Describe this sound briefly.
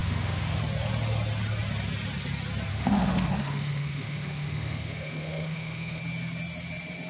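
A steady, high-pitched drone of forest insects (cicadas or crickets) runs throughout.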